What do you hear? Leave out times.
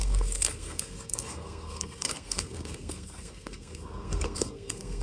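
Handling noise of a plastic fashion doll being undressed: its cloth dress rustling and crinkling against fingers, with scattered small clicks and scrapes, over a steady low hum.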